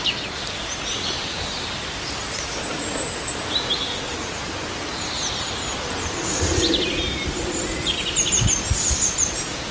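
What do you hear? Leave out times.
Birds singing and calling outdoors.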